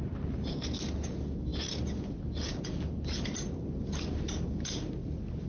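An irregular series of about a dozen short, crisp scraping strokes over a low steady hum.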